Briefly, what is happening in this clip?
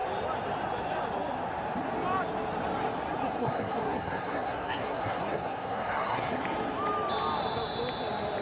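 Distant, indistinct shouting from players and sideline spectators across an outdoor soccer field, over a steady background hum of the open field.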